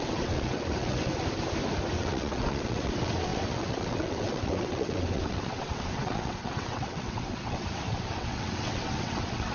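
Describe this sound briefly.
A river passenger boat under way: its engine drones steadily while water rushes past the hull and wind buffets the microphone.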